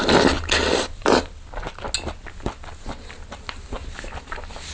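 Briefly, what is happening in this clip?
Close-miked mouth sounds of a person eating boiled beef tendon and seaweed soup.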